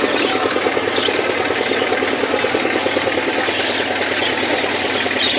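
A small engine idling with a fast, even beat, and budgerigars chirping over it, more of them near the end.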